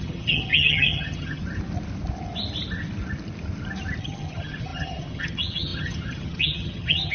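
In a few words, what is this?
bulbul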